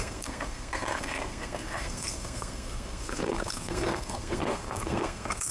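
A black cat crunching and chewing cheddar cheese Pringles, with irregular crisp cracks. The crunches come thickest in the second half, with the sharpest crack a little before the end.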